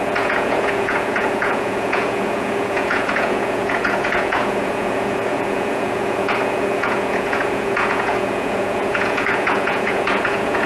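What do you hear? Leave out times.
Typing on a keyboard: bursts of quick clicks with short pauses between them, over a steady hum.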